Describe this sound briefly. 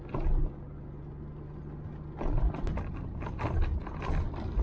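Noise from a moving vehicle.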